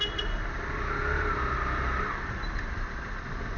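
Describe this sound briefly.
A siren wailing.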